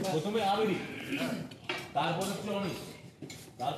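People talking on a film set, with light clinking sounds among the voices.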